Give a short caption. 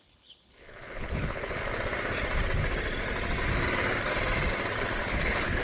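A steady high insect drone with birds chirping over it.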